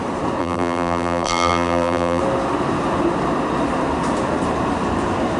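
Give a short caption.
Alstom TFS low-floor tram running along a curving street track: a steady noise of wheels on rail and motors mixed with street sound.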